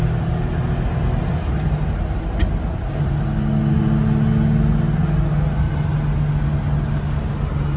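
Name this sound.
truck engine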